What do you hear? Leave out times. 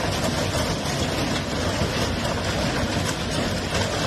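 Freight train of autorack cars rolling slowly past just below.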